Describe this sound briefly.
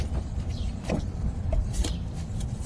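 Scattered sharp clicks and knocks of a gloved hand working parts and tools in the Honda 3.5 V6 engine bay.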